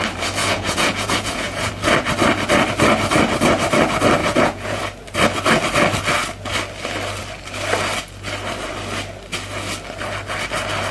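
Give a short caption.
A soapy bath sponge thick with foam is squeezed and scrubbed by hand close to the microphone, making wet squelching and crackling bubbles in quick repeated strokes.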